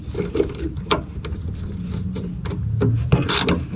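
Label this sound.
hand tools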